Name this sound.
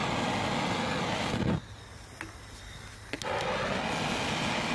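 propane torch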